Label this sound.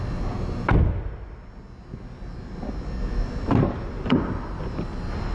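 car door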